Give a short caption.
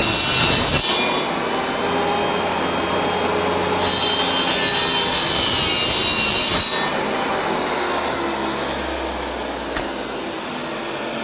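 Ridgid benchtop table saw running while its blade cuts an engineered hardwood flooring plank in three passes.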